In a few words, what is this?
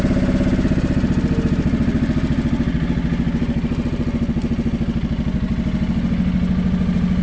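ATV engine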